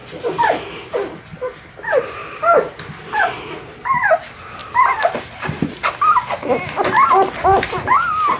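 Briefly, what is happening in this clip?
Golden retriever whimpering.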